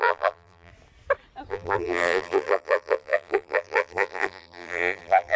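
Women laughing hard in fits of quick, evenly spaced 'ha-ha' bursts: a short run at the start, a long run of rapid bursts in the middle, and another near the end.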